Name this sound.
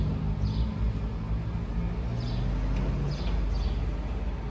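bird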